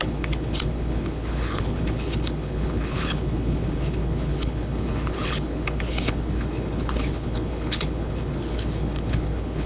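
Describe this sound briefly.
Pokémon trading cards handled between the fingers: soft rustling of card stock broken by scattered sharp clicks and snaps of card edges, a few of them louder.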